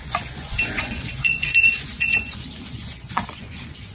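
Small bell on a goat's collar jingling as the goat moves, a scatter of light rings over the first two seconds or so. A single sharp click follows about three and a half seconds in.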